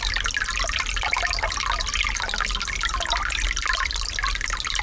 Kupiškis, Lithuania, stramlet
stramlet at the hillfort
Panevėžio apskritis, Lietuva, September 2022